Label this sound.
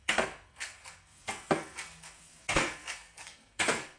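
dart blaster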